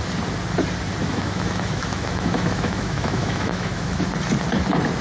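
Steady hiss with a low electrical hum under it, broken by a few scattered clicks, the sharpest a little past the middle.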